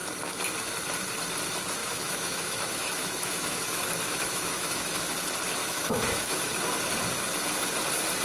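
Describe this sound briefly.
Potato and tomato masala sizzling steadily in a nonstick pot.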